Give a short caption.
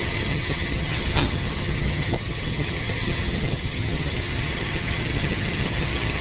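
Heavy diesel truck engine idling steadily, most likely the recovery low-loader's tractor unit, with a constant low hum.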